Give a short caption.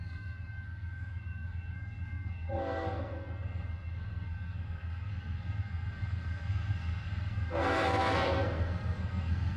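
Horn of a CN diesel freight locomotive sounding a series of blasts as the train approaches: a short one, a longer one, another short one.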